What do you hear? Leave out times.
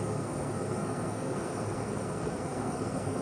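Laser cutter with a rotary attachment cutting a cylindrical tube: steady machine noise.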